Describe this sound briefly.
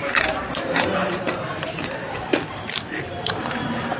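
Chunks of dry clay being bitten and chewed close to the mouth.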